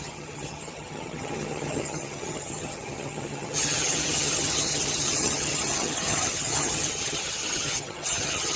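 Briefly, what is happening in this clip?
Compressed-air paint spray gun hissing as it sprays black paint under a bus.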